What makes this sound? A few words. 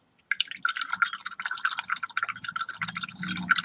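paintbrush rinsing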